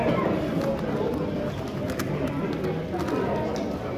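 X-Man Galaxy v2 Megaminx turned rapidly by hand, its plastic faces clicking in quick irregular runs, over a steady murmur of voices in a large room.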